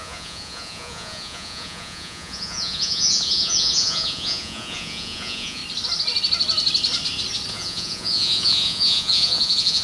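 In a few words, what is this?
bird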